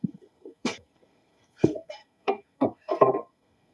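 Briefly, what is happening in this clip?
Hand grease gun being pumped into the grease fitting of a new U-joint.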